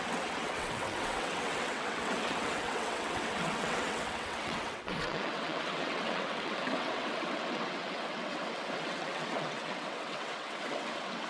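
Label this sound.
river rapids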